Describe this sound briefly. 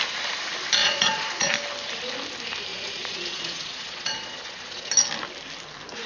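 A puri deep-frying in hot oil in an iron kadai, a steady sizzle.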